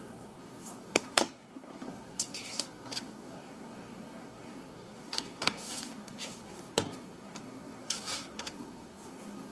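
Spice shakers being shaken over raw chicken breasts in a glass baking dish: several short rattling, hissing bursts of seasoning, with a few sharp clicks of containers handled or set down, the loudest a pair of clicks about a second in. A steady low hum runs underneath.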